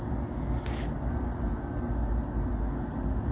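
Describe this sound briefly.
Insects trilling in a steady, high-pitched tone over a low rumble, with a few faint clicks.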